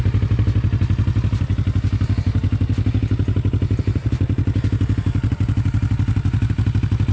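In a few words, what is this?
motorcycle engine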